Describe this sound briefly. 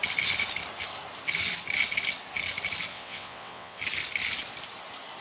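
Vacuum cleaner running steadily while its crevice tool sucks up dry kibble from a rug, the pellets rattling up the wand in quick clusters.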